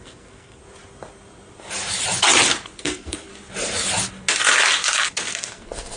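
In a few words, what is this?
paper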